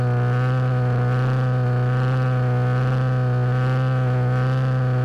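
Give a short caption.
Yamaha YZF-R15's single-cylinder 150 cc engine running hard at high revs, heard close from a camera mounted on the bike, its pitch nearly steady with a slight waver.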